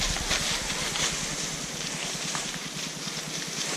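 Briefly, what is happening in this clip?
Footsteps crunching through dry leaf litter and weeds, with rustling of brush, slowly getting quieter.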